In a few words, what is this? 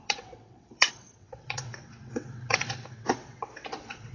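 chainsaw chain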